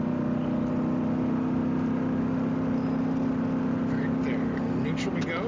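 Pickup truck engine running steadily under load at highway speed, towing a heavy trailer, heard from inside the cab as a loud, even drone. Near the end the drone drops away, as when the transmission is put into neutral before braking.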